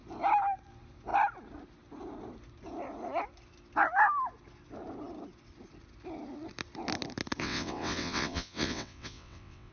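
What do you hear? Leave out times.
Small dogs yipping and barking, several short high calls with a whiny rise and fall, at a smoking firework in the grass.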